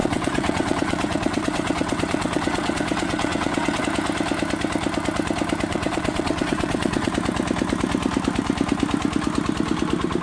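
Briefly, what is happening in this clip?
Peter 25 hp diesel engine running steadily with an even, rapid firing beat, belt-driving a 7-8 inch irrigation water pump under load.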